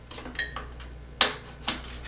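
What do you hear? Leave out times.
Rubber anti-vibration foot being pushed and worked into its socket in the plastic base of a Bambu P1P 3D printer: scattered light clicks and taps of fingers on plastic.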